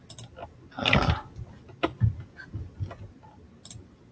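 A few soft computer mouse clicks, and a short mouth or breath sound close to the microphone about a second in.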